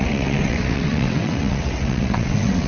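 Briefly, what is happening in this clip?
Steady rumble of motor-vehicle engines in street traffic.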